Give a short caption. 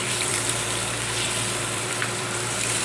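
Chicken in a tomato and yogurt masala sizzling steadily as it fries in a wok, stirred with a wooden spatula, with a few light scrapes and taps.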